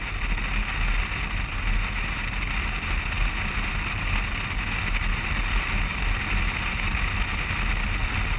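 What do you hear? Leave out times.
Rushing wind and road noise picked up by a camera mounted on the outside of a moving car, over a deep steady rumble.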